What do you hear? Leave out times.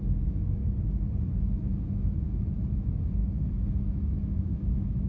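Steady cabin noise of an Airbus A320-family airliner on final approach, heard from a seat over the wing: the engines and rushing air make a constant low rumble.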